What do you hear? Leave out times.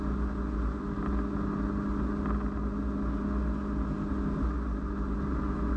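Personal watercraft (jet ski) engine running at speed, a steady drone with wind rushing over the microphone.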